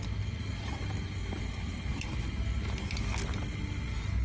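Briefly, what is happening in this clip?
Radio-controlled model Cat 349 excavator digging shale: a steady high whine from its motors over a low hum.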